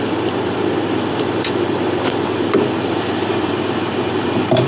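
Light clicks of hard 3D-printed plastic parts being handled and pushed together on printed pegs, then two louder knocks near the end as the joined piece is set down on the printer bed.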